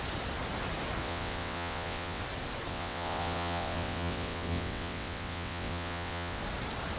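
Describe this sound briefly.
Steady rain ambience.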